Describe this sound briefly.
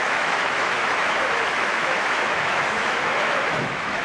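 Theatre audience applauding.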